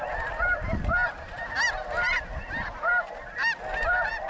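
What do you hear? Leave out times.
A large flock of snow geese calling, a dense, continuous chorus of short, high honks.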